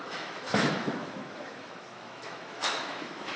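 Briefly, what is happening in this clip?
Four sharp thuds in a batting cage.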